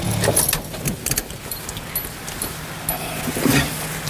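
Light metallic clicks and jingles inside a stationary car, bunched in the first second and a half and again briefly near the end, over a faint steady low hum.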